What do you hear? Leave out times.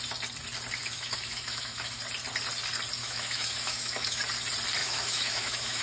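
Breaded chicken tenders frying in canola oil in a cast-iron skillet: a steady sizzle with fine crackling that slowly grows louder.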